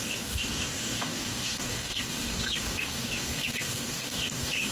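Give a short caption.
Young chickens calling as they forage: scattered short, high falling chirps, faint overall, over a faint steady low hum.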